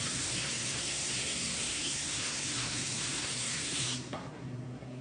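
Aerosol cooking spray hissing steadily as it coats a metal baking sheet, stopping abruptly about three and a half seconds in.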